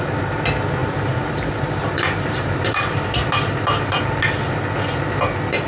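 Metal utensil scraping and clinking against the inside of a stainless steel pot as tomato sauce is scraped out. The clinks are irregular, the loudest about three seconds in.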